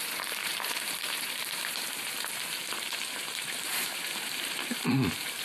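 Bacon and a fried egg sizzling in a hot cast-iron mini pan: a steady fizz of fat with frequent small crackles and pops. Near the end a person's voice makes two short murmurs over it.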